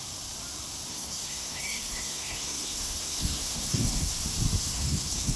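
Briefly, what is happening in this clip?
Outdoor ambience.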